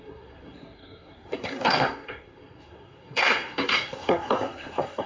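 Stainless steel pressure cooker being opened: metal lid and pot clattering about one and a half seconds in, then a quick run of metal knocks and clinks near the end.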